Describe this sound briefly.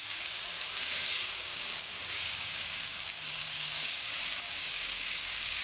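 Chopped cassava leaves with sliced chilies, shallots and garlic sizzling steadily in a hot pan while being stirred with a spatula.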